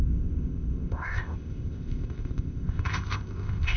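Tabby-and-white stray cat meowing twice: a short, faint meow about half a second in and a louder one near the end. A steady low rumble runs underneath.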